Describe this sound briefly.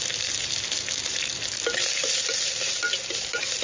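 Tempering sizzling in hot coconut oil in a pot: mustard seeds, dried red chillies, curry leaves and crushed garlic, cumin and pepper frying while a spoon stirs them.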